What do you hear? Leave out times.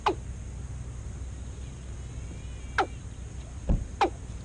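Watercock calling.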